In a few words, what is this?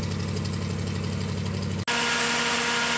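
truck engine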